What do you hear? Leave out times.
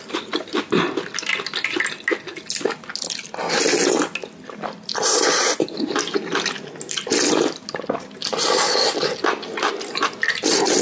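Close-miked eating of spicy ramen broth with rice soaked in it.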